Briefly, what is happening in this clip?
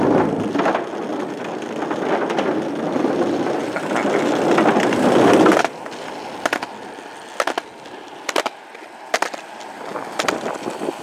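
Skateboard wheels rolling over pavement, a continuous rolling rumble broken by sharp clicks as the wheels cross seams.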